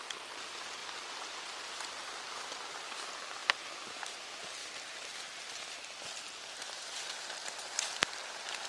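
Steady rain falling in the woods, with a few sharp drop strikes close by, the strongest about three and a half seconds in and another near the end.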